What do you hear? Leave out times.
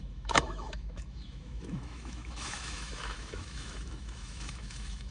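A clear plastic salad container and fork being handled in a car, over a steady low hum from the vehicle.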